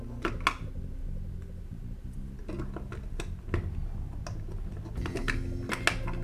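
Plastic LEGO plates and bricks clicking as they are handled and pressed together: a few scattered clicks, then a quicker run of them near the end.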